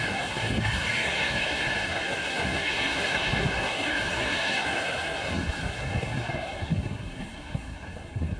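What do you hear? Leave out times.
A VR Class Sr2 electric locomotive and its double-deck InterCity carriages running past at close range.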